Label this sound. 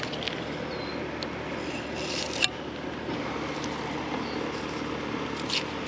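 fillet knife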